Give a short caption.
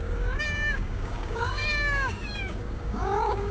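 Cats meowing repeatedly, about six separate meows, each rising and falling in pitch.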